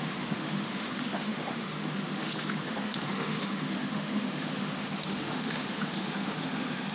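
Shallow creek water running steadily over rocks, with a few faint clicks near the middle.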